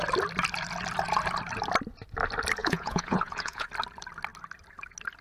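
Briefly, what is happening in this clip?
Water churning and bubbling around an action camera held under the water.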